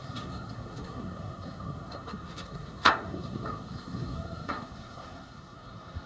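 A DR class 242 electric locomotive running over yard tracks: a low rumble with irregular clicks of wheels over rail joints and points. The loudest sound is one sharp metallic clank with a short ring about three seconds in.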